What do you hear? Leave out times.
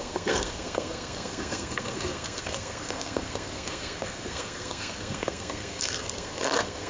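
Close-miked chewing and crunching of rice and raw leafy greens, eaten by hand, with sharp crisp crunches and mouth clicks.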